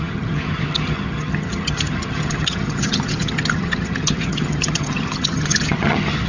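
Water from a small solar-powered floating fountain spraying and splattering, with many scattered droplet ticks landing in the basin and on the ground, over a steady low hum. The sound cuts off suddenly near the end.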